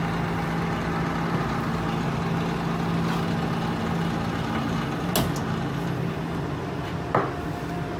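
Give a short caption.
Desktop PC's fans running with a steady hum and a few steady tones.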